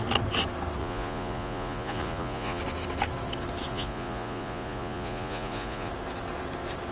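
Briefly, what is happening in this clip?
Pencil scratching on wood as it traces around an old wooden machete handle scale held on a wooden block, in short clusters of strokes with light clicks as the pieces are shifted.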